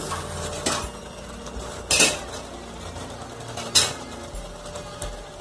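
A metal spoon and steel pot of boiled dal clinking as the dal is stirred and handled, with three sharp clinks, the loudest about two seconds in.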